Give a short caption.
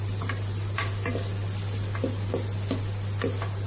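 Wooden spoon stirring sliced onions and ginger-garlic paste frying in the nonstick inner pot of a Geek Robocook electric cooker on sauté, with irregular sharp taps of the spoon against the pot over a faint sizzle. A steady low hum runs underneath.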